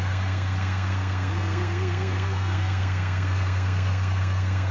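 Tipper dump truck's diesel engine running steadily at a low, even idle after tipping its load.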